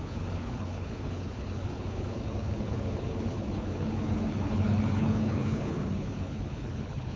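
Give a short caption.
Road traffic.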